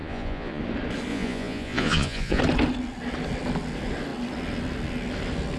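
Mountain bike rolling over paving, with a burst of clattering impacts from the bike about two and a half seconds in as it drops onto the road, then a steady hum as it rolls on over asphalt on knobby tyres.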